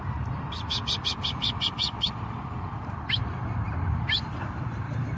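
Small birds chirping: a rapid run of short, high chirps, about eight a second, then two single calls that slide downward in pitch, over a low background rumble.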